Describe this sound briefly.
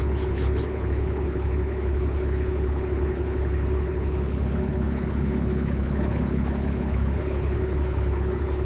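IMT 539 tractor's three-cylinder diesel engine running steadily at working revs, heard from inside the cab while it drives a fertiliser spreader across the field.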